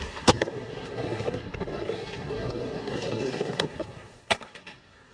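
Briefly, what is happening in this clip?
Skateboard wheels rolling on the skatepark surface, broken by several sharp clacks of the board.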